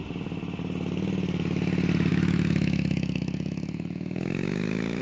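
Harley-Davidson V-twin motorcycle engine running with a quick pulsing beat. Its revs swell about one and a half to two and a half seconds in, ease off, then climb again near the end.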